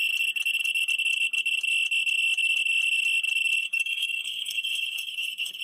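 Geiger counter with a pancake probe clicking at several counts a second, irregularly spaced, over a steady high-pitched whine, as it picks up radiation from the radium luminous paint on a clock dial.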